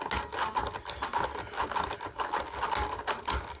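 Toy spin art machine spinning its paper tray, with a fast, irregular plastic clicking and rattling over a faint steady whine.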